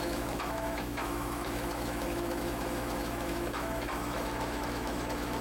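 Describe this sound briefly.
Canon i560 inkjet printer giving scattered light mechanical clicks and ticks over a faint steady hum.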